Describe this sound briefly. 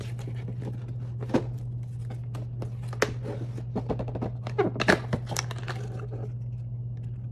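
Cardboard and plastic packaging being handled and torn open: an advent calendar's cardboard door is pushed open and a small crinkly plastic toy packet is unwrapped.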